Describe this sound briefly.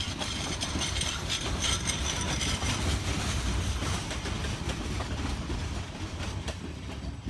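Freight train of tank cars rolling past with a steady low rumble and wheel clicks over rail joints.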